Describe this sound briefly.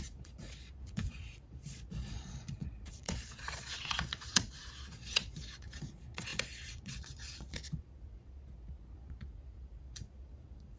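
Square origami paper being folded and creased by fingers.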